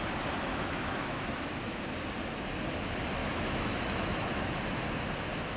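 Steady outdoor rushing noise with no distinct events, and a faint thin high whine in the middle for about three seconds.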